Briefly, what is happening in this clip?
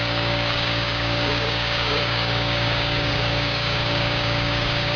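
Gas-engine pressure washer running steadily, with the hiss of its high-pressure water jet spraying against house siding.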